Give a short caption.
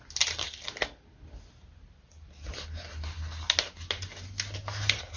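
Planner sticker sheet being flexed and stickers peeled off their backing paper: faint papery crinkling and tearing rustles in short bursts.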